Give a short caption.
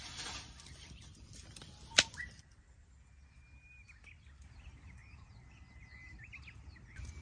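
Aluminium mess tin filled with water and handled on a metal mesh camp table.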